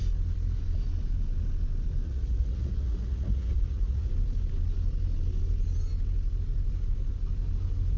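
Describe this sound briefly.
Steady low engine and road rumble heard from inside a moving bus.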